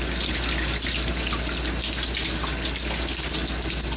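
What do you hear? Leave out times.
Water spraying steadily from a hand-held hose sprayer nozzle and splashing off a wet, shampooed dog's coat into the tub as it is rinsed.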